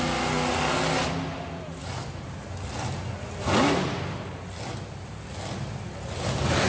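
Monster truck engine revving hard, its pitch climbing and falling as the truck works over a pile of crushed cars, with the sharpest rise about three and a half seconds in and another surge near the end.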